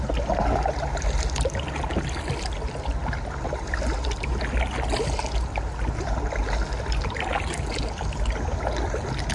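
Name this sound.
paddle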